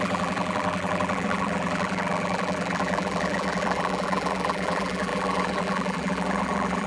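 Electric scroll saw running, its reciprocating blade cutting a curved line through a block of pinewood, steady throughout and dropping in level right at the end.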